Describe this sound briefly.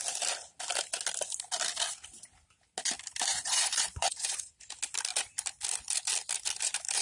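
Scissors snipping through a thin plastic bottle, and the cut plastic crackling as it is bent and handled: a dense run of snips and crinkles.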